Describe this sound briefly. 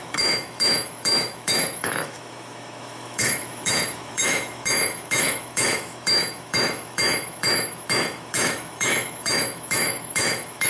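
Hand hammer forging a red-hot steel ball peen hammer head on an anvil.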